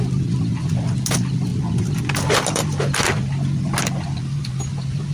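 Metal clinking and rattling as a coiled flexible metal gas hose and its fittings are handled, with a cluster of sharp clinks about halfway through. A steady low hum sits underneath.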